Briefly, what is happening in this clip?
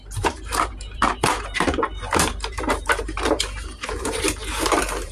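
Cardboard and plastic packaging being handled, with irregular clicks, scrapes and rustles as wire twist ties are pulled out through a toy box's cardboard insert.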